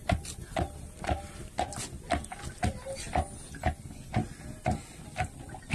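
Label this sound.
buttermilk churning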